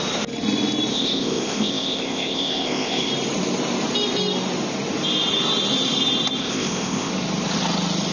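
Street traffic running past, with car horns tooting several times.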